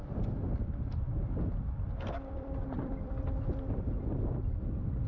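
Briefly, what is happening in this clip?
Wind rushing over the microphone while riding, a loud steady rumble.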